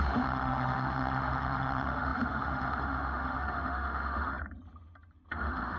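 Hydraulic winch of a rotating rollback wrecker running steadily under load as its cable drags an overturned pickup back onto its wheels, with a sharp knock just after it starts. It cuts out about four and a half seconds in, starts again under a second later and stops near the end.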